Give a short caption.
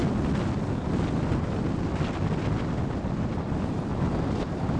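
Airflow of a hang glider in flight buffeting the microphone of a wing-mounted camera: steady, loud wind noise with a fluttering low rumble.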